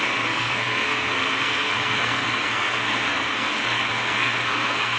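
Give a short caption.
Electric food processor motor running steadily while almeirão (chicory) leaves are pushed down its feed tube and chopped.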